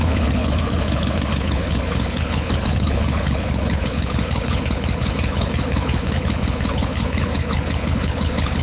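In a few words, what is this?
toy motor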